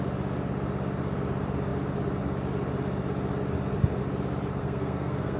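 Steady low machine hum over a wash of noise. Above it a short high chirp repeats four times, about once a second, and a single sharp tap sounds about two-thirds of the way through.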